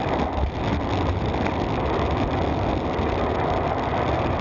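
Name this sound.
skateboard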